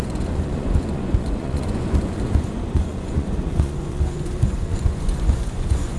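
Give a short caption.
Airbus A319 cabin noise during the landing rollout: a steady low rumble from the jet rolling on the runway.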